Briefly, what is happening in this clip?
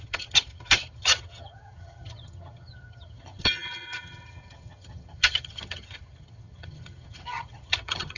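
Chickens clucking, with scattered sharp knocks.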